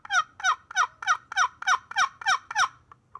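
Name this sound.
turkey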